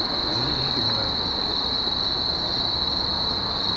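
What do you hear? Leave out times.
Steady high-pitched chorus of night insects, one unbroken shrill tone, with a faint low background rumble underneath.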